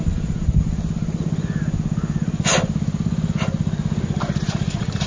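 An engine running steadily at idle with an even low throb, and a single sharp clank about two and a half seconds in.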